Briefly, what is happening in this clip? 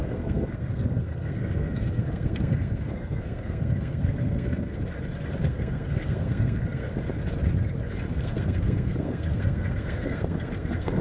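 Wind buffeting the microphone while travelling along a road, a loud, steady low rush that swells and dips without a break.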